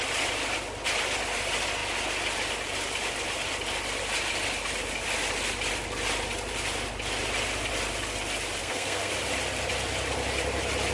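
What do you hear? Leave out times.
Heard from inside a vehicle driving on a highway in heavy rain: a steady engine and road drone with rain hitting the windshield.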